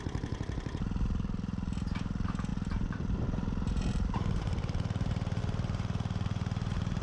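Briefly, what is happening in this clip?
Troy-Bilt Horse rear-tine tiller's small engine, running on a freshly replaced drive belt. It pulses evenly just after starting.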